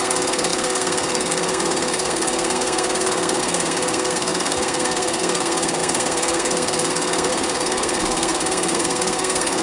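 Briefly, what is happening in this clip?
Film projector running, a steady mechanical whir and clatter with an even hiss.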